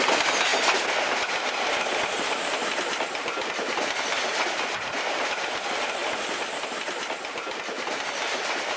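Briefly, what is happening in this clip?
Steam train running at speed: a steady rush crossed by a dense, rapid beat.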